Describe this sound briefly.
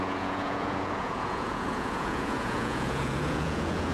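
Electric street trams running on the street tracks amid road traffic.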